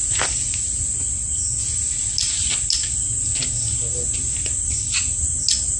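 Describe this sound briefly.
Insects chirring steadily at a high pitch, with a few sharp clicks and taps scattered through.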